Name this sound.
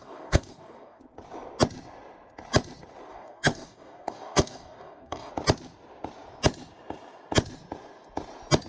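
pistol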